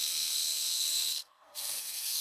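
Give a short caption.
Jigsaw cutting a slot into a plastic tube clamped in a vise, running with a steady high whine.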